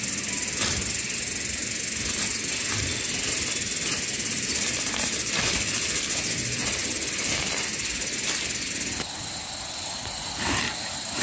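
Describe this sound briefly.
Steady high-pitched insect chirring.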